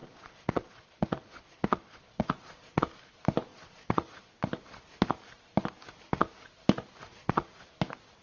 Sound effects > Human sounds and actions
footsteps, tile, walk
foley, footsteps, tile, walking